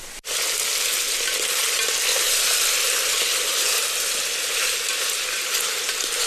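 Chicken sizzling as it fries: a steady sizzle with occasional small crackles, starting about half a second in.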